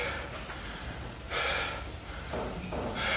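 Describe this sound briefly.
A man breathing hard after a set of push-ups.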